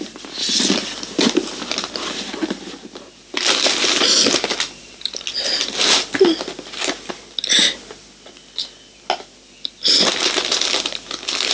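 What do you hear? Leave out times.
Wig packaging crinkling in irregular bursts as it is opened and handled by hand.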